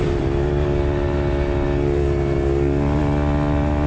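Apollo RFZ pit bike's swapped-in 150cc single-cylinder four-stroke engine running under way at steady revs, with a small change in pitch about three seconds in.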